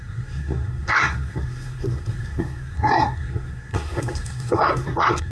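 A young child babbling faintly in short bursts, four brief vocal sounds, over a steady low hum.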